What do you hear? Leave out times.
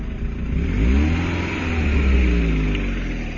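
A motor vehicle passing by.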